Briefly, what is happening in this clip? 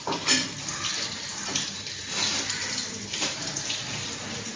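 Eggs frying in hot oil in a kadai.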